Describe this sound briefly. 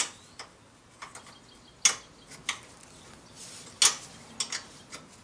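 Hand tools clicking and clinking against the metal caster-wheel mount of a sprayer cart, in irregular bursts of sharp clicks.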